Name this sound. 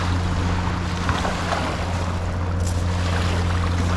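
sea waves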